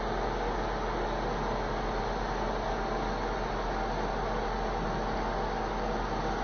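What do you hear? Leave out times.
Steady room ventilation noise: an even hiss with a low hum and a few faint steady tones, unchanging throughout.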